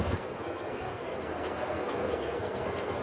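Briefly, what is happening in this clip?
Steady road noise and engine rumble of a moving vehicle, heard from inside, with light rattles and knocks throughout.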